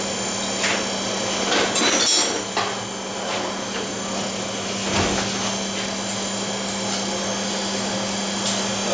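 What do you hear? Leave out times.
Blacksmith's workshop sound.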